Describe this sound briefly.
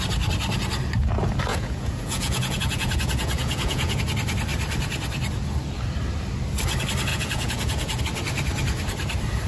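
Hand drill friction fire.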